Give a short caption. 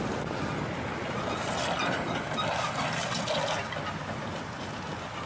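Off-road truck crawling up a rocky, sandy slope, heard as a steady rushing noise.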